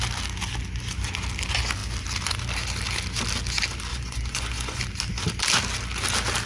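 Clear plastic zip-top bag crinkling and rustling as fingers work its seal open, with faint scattered ticks and one sharp louder snap about five and a half seconds in. A steady low hum runs underneath.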